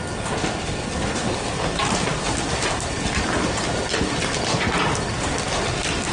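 Hooves of several Brangus baldy heifers stepping and shuffling on straw-bedded dirt: a scatter of irregular soft thuds and rustles.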